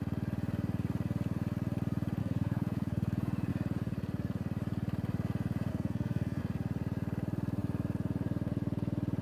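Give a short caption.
Small motorcycle engine running under way.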